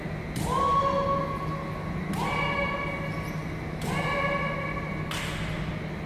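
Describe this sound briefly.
Naginata kiai.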